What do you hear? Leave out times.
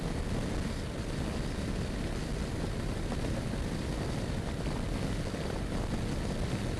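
Heavy wind buffeting on the microphone at around 120 km/h, mixed with the steady drone of a Yamaha NMAX 155 scooter's single-cylinder engine, which is fitted with a modified exhaust. The rider calls the wind strong.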